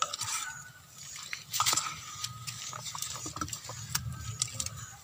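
A spoon scraping and scooping pounded lovi fruit out of a wooden mortar, with many small clicks and scrapes, and a clay bowl being handled about halfway through.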